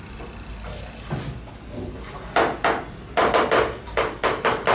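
Chalk on a blackboard: a soft eraser wiping at first, then from about two and a half seconds in, quick sharp taps and scratches of chalk writing, several strokes a second.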